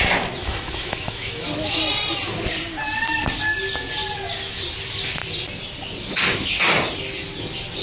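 A goat bleating twice in wavering calls, with a few sharp knocks, the loudest two close together about two-thirds of the way through.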